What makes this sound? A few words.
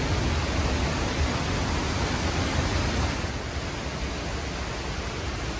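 waterfall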